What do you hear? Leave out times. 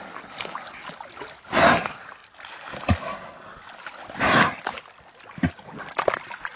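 Beluga whales at the surface making a string of short, hissy blowhole sounds.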